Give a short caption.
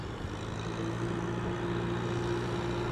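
Kubota M6040SU tractor's diesel engine running steadily while it pulls a trailer loaded with rice sacks through mud, its pitch shifting a few times as the throttle changes.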